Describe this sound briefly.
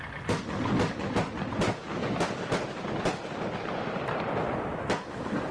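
30 mm fireworks cake (a 156-shot compound battery) firing.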